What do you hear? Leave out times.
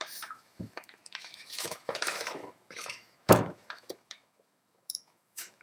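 Handling noises from a Bafang BBS02 mid-drive motor being worked on by hand on a paper-covered table: knocks and clunks of the housing being moved and set down, with scraping and rustling in between.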